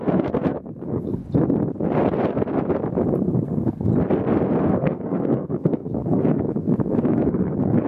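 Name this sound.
hay mower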